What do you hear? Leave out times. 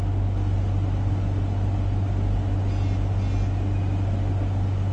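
Steady low electrical hum with faint room noise, unchanging throughout.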